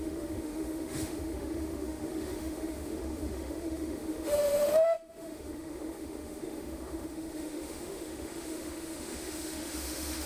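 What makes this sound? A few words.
steam train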